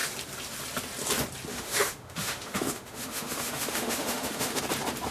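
Cardboard shipping box and bubble wrap rustling and scraping as hands work a tightly packed, bubble-wrapped box out of the carton, with irregular small crackles throughout.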